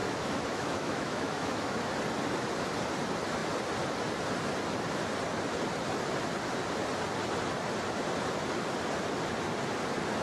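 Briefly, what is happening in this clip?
Glacier-fed Lütschine river rushing through a narrow rock gorge: a steady, loud roar of white water.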